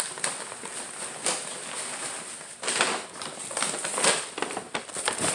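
Stiff paper bag rustling and crackling as loose peat moss is tipped out of it into a plastic 5-gallon bucket, with plastic bag crinkling near the end.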